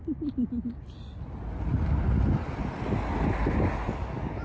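Road traffic going by close to the microphone: a car's tyre and engine noise swells about one and a half seconds in, peaks, then fades as it passes, with wind rumbling on the microphone.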